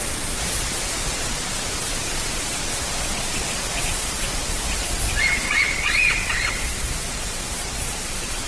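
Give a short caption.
A steady loud hiss, with three bouts of animal calls.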